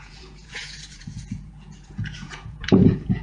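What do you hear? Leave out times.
Paper rustling as a cut-out paper heart is handled and pressed onto a large board.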